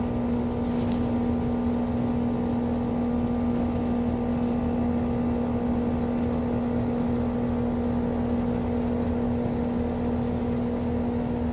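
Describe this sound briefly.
Air-conditioner outdoor condensing unit starting in cooling mode, with its top airflow restricted by a charging jacket.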